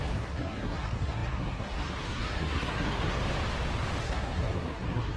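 Sea waves washing and breaking against the foot of a rocky cliff, with wind buffeting the microphone in a constant low rumble.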